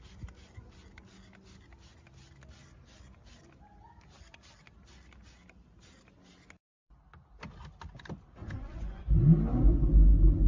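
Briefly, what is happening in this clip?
A sports car engine revs loudly, rising and falling in pitch.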